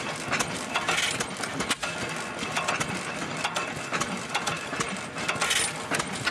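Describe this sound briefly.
Sears Economy 9 hp hit-and-miss engine running, with a steady clatter from its valve gear and igniter.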